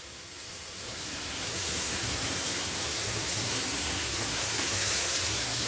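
Waterfall: a steady rush of falling water that grows louder over the first two seconds, then holds.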